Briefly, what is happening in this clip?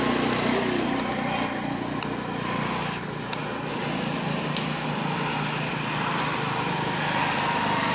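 Steady low rumble of road traffic.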